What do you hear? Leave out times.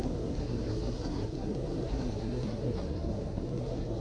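Ducati Monster S2R 1000's air-cooled L-twin engine running at a steady pitch while riding, under heavy wind noise on the microphone.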